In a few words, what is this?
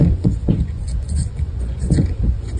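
scissors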